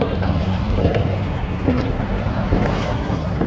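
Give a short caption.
Small waves of calm seawater lapping and gurgling against a camera held at the waterline, with light splashes at irregular moments over a low, steady rumble.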